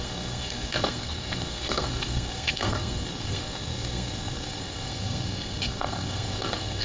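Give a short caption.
Pickleball rally: a paddle hitting the hard plastic ball gives sharp pocks.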